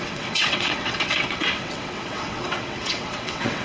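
Plastic soda bottle being handled, making a quick run of light clicks and taps for about a second, then a couple of faint ticks.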